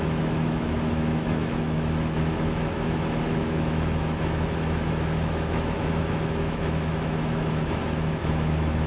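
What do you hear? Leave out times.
Single-engine light aircraft's piston engine and propeller heard from inside the cockpit in cruise: a steady, loud drone with constant tones that never change.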